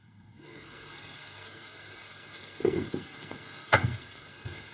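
Sliced chicken breast sizzling in a frying pan; the sizzle comes up about half a second in, as the glass lid is lifted off. A wooden spatula stirs the pieces, knocking against the pan a few times, loudest near four seconds in.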